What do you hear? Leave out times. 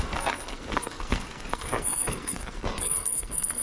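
Mountain bike riding fast down a steep, rough dirt trail, heard from the bike or rider: steady tyre and wind rush with irregular rattles and knocks as it goes over roots and bumps.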